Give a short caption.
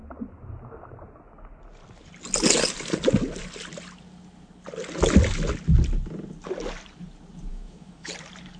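Hooked bass splashing and thrashing at the water surface while being played to the boat, in about six separate bursts.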